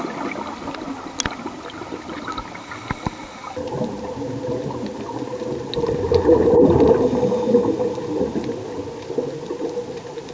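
Scuba diver's breathing heard underwater through the camera housing: a muffled bubbling from the regulator, rising to a louder burst of exhaled bubbles lasting about two seconds near the middle, with scattered small clicks.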